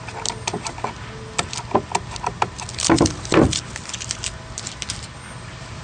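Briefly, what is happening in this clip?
Scattered light clicks and taps of handling.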